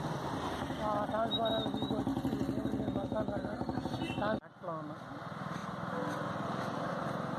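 A small motorcycle engine runs close by with a steady rapid pulse, under a man's voice. It cuts off suddenly about four and a half seconds in, and a steady engine and traffic hum follows.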